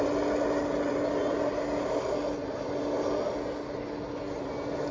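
Steady motor hum with one constant mid-pitched tone, from running machinery.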